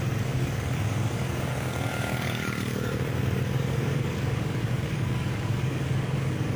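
Motorbike and vehicle engines running steadily in slow-moving traffic, a constant low hum under road noise.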